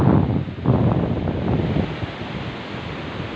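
Wind buffeting the phone's microphone: a loud, uneven, gusty rumble that eases off in the second half.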